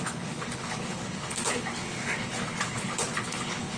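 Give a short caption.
Golden retriever puppies eating solid food from a shallow dish.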